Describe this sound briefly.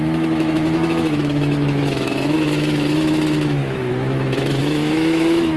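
ATV engine running steadily as the quad is ridden along a dirt trail, its pitch rising and falling with the throttle.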